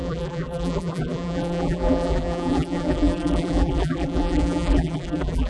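KTM 1290 Super Adventure's V-twin engine pulling hard under acceleration to overtake, its pitch rising steadily for a couple of seconds with a brief break about four seconds in, over a constant rush of wind.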